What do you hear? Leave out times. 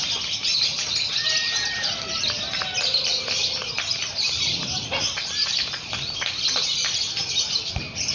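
Many caged lovebirds chattering at once in a dense, continuous high-pitched din, the sound of lovebirds competing at a singing contest. Short flat whistled notes come through now and then.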